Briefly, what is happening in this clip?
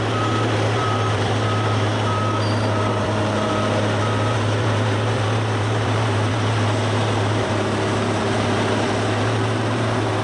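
Heavy diesel engine of a Link-Belt Mantis crawler crane running steadily as the crane travels on its crawler tracks.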